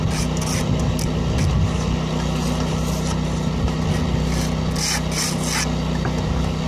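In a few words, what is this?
trowel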